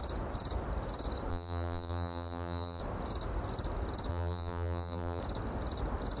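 Crickets chirping in short, high-pitched pulses, two or three a second, over a low steady rumble.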